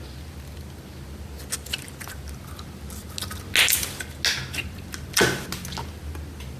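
Glossy metallic slime handled over a glass dish: quiet stretching at first, then about four sharp wet pops and squelches close together in the second half as it is pressed down and set into the dish.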